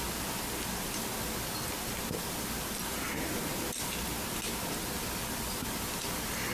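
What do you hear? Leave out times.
A few faint, irregularly spaced plastic clicks and ticks as an Intel stock CPU cooler is handled and its push-pin fasteners are turned.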